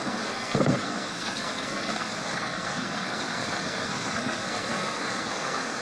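Steady rush of wind and sea on the microphone, with one sudden loud thump about half a second in.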